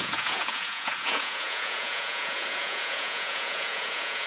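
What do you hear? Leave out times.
Buffalo meat sizzling as it fries in a pan, with a spoon or ladle scraping and clicking against the pan as it is stirred.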